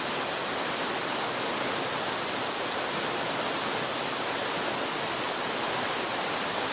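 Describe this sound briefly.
Heavy rain pouring down steadily, a dense even hiss with no let-up.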